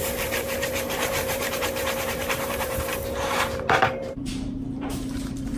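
Pumpkin Spice Cheerios pouring from the box into a large glass bowl: a dense rattle of small dry pieces hitting glass and each other. About three and a half seconds in come two sharp knocks, then a softer sound of milk pouring onto the cereal.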